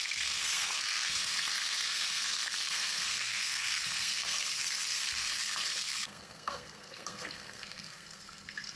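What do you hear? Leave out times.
Whole eggs and pointed gourd slices deep-frying in hot oil in a karahi, a dense sizzle.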